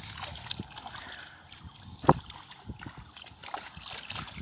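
Shallow muddy water splashing and sloshing as bare feet wade through it and hands grope in it, with scattered small splashes. About two seconds in comes one sharp slap, the loudest sound.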